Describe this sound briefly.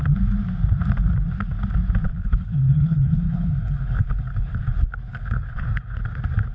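Strong wind buffeting a GoPro Hero3 camera's microphone.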